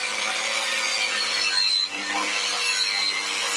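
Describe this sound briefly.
Angle grinder cutting through the steel frame bar of a chisel plow: a loud, continuous grinding with a steady motor whine whose pitch sags briefly a few times as the disc bites into the metal.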